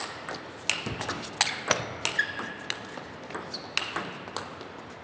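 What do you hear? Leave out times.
A table tennis rally.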